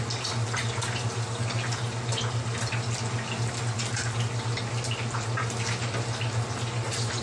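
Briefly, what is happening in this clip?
Sunny-side-up eggs frying in oil in a nonstick pan, a steady sizzle with small crackles and pops throughout, over a steady low hum.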